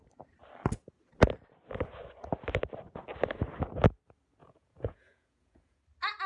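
Handling noise from a phone camera being gripped and repositioned close to its microphone: a dense run of knocks, clicks and rubbing, with a sharp knock about one and a half seconds in.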